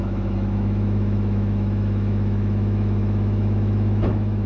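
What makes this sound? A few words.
car engine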